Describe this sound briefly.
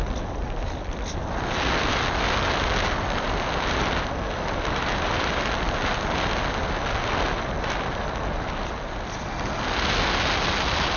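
Wind buffeting the onboard camera microphone of an FPV model aircraft in flight.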